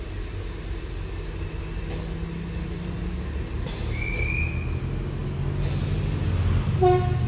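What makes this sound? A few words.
steam locomotive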